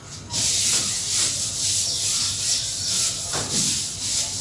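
Handheld eraser rubbing across a whiteboard, wiping off writing in repeated strokes. It starts about half a second in and stops just before the end.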